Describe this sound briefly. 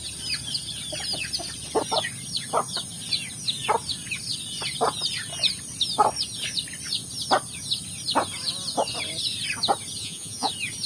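Free-range chickens feeding: hens clucking in short, repeated notes and chicks peeping almost without pause.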